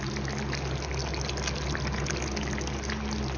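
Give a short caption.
Chicken curry with potatoes bubbling and spattering as it simmers in a kadai: many small pops over a steady low hum.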